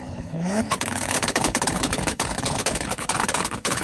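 Toyota Supra MK4's turbocharged 2JZ inline-six blipped up in revs, then held on its anti-lag tune, which fires a rapid, continuous string of loud pops and bangs out of the exhaust as fuel burns in it, with flame coming out of the tailpipe.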